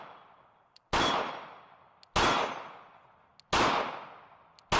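Glock 19 Gen 5 9mm pistol firing four evenly paced shots about a second and a quarter apart, each a sharp crack followed by an echo dying away. The echo of a shot fired just before rings at the start.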